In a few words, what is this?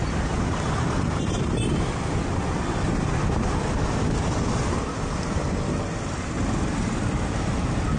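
jet engine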